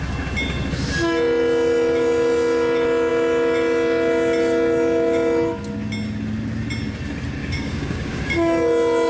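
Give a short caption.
GE B23-7 diesel locomotive's multi-tone air horn sounding the grade crossing signal: long, long, short, long.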